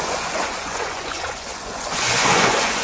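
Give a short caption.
Ocean surf: waves washing in and out.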